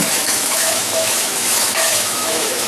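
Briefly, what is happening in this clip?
Food sizzling in a frying pan while a wooden spatula stirs and scrapes it, with scattered knocks of the spatula against the pan.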